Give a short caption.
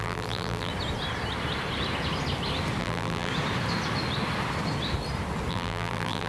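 Steady traffic noise from the A7 autobahn, swelling and easing as vehicles pass.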